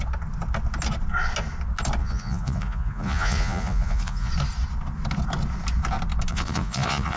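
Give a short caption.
Plastic dashboard trim in a Mini Clubman being pushed and clipped back into place by hand: a string of irregular clicks and knocks over a steady low rumble.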